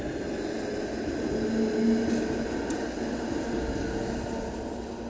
Soundscapes > Urban
Passing Tram 13
city, field-recording, outside, street, traffic, tram, urban